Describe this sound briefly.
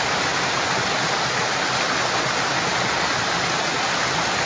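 Waterfall sliding down a steep rock face into a pool, with small cascades spilling between boulders, making a steady, even rush of water.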